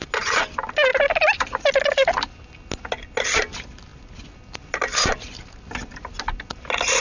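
DeWalt 12V cordless drill-driver running in short bursts about a second in, its motor whine wavering as it drives out a battery terminal bolt. Then several sharp metallic clicks and clinks as the bolt and cable lug are handled.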